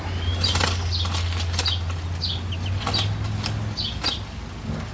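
Muscovy ducklings peeping, a dozen or so short, high, falling peeps scattered through, with light rustling and pecking as they tug at bindweed leaves. A low steady hum stops about four seconds in.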